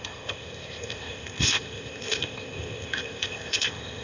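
Metal tool clicks and scrapes against the alternator's regulator screws while a stuck screw is worked loose: a loud click about one and a half seconds in, another just after, and a quick pair near the end, over a faint low hum.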